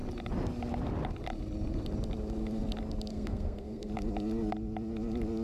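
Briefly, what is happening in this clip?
Kawasaki KX85's two-stroke single-cylinder engine being ridden hard, its pitch climbing and dropping again and again as the throttle opens and closes, with scattered knocks from the bike.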